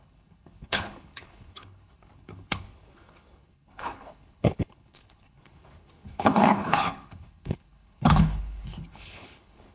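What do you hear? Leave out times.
Handling noise from audio cables being unplugged and replugged on two desktop amplifiers: scattered clicks and knocks of plugs and connectors, with several louder stretches of rubbing and scuffing, including clothing brushing close to the microphone.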